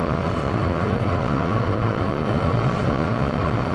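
Diesel railcar running with a steady, unbroken drone.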